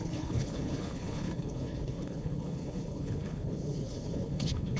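Steady low rumble aboard a small fishing boat, with a few sharp clicks near the end.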